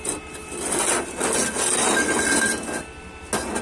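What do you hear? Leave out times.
Square steel tubes sliding and scraping across a steel plate table as they are moved into place, with a few sharp metal clinks as pieces are set down.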